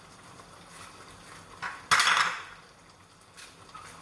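A knife clinking against a plate while a tomato is cut up by hand: one short, sharp clatter about two seconds in, with a few light taps around it.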